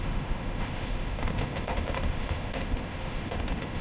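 Scattered keystrokes on a computer keyboard, a few quick clicks at a time with short pauses between: short terminal commands being typed.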